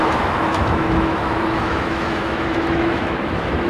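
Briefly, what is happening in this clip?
Boeing 777F freighter's GE90 turbofans running at low taxi power, a steady whine over the rush of strong wind on the microphone.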